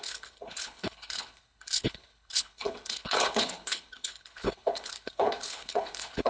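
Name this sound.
ratchet wrench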